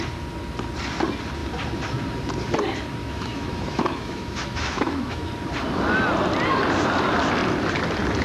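Tennis rally: a ball struck by rackets several times, about a second and a half between hits, in the first half. From about six seconds in, a crowd reacts with a swell of voices as the point ends.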